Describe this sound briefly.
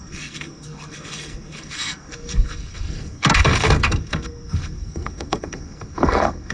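Fishing gear being handled on a bass boat's deck: a string of clunks, knocks and rattles.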